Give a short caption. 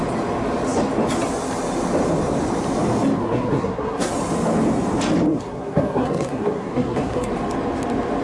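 JR 185 series electric train running at speed, heard from the driver's cab: a steady electric hum over the rumble of the wheels, with wheels clicking over rail joints.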